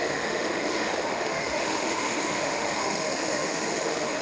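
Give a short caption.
Handheld propane torch burning with a steady rushing hiss as its flame heats the steel bushing bore of a trailing arm. The heat expands the bore to take a tight press-fit bushing.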